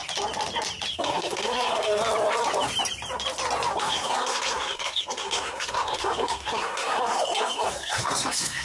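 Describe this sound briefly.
Aseel hens and roosters clucking on and off, with many short clicks.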